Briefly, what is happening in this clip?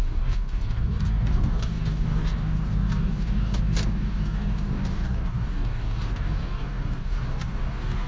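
Engine and road noise heard inside a moving car's cabin.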